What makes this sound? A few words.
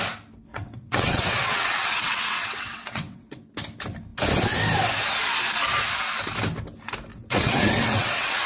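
impact wrench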